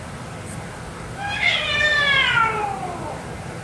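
A cat meowing once, a long drawn-out call of about two seconds that slides down in pitch, starting about one and a half seconds in.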